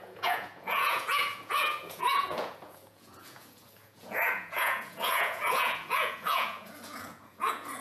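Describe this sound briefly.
French bulldog puppies barking in short bursts of several quick barks at a time.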